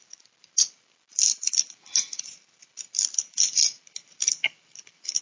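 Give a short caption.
Small screwdriver turning a tiny screw into a model car kit's chassis: faint, irregular clicks and scratches of the bit working in the screw head.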